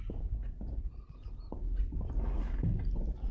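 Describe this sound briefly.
Footsteps on a hard floor and scattered knocks and bumps of handling, over a low rumble from a hand-held camera being moved.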